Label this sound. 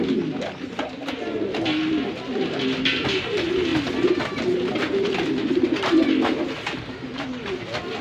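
pigeon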